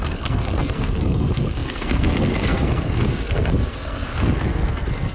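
Orbea Oiz mountain bike rolling fast down a rocky trail: steady wind rumble on the camera microphone over tyres crunching on loose stones, with many small clicks and rattles from the bike on the rough ground.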